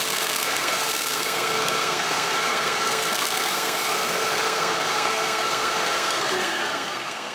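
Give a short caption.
Hoover WindTunnel self-propelled bagless upright vacuum (model U6630) running steadily with a high whine over its motor noise.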